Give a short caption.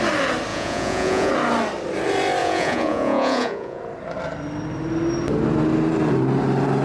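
Car engines revving and accelerating, their pitch climbing and falling several times as the cars pull away.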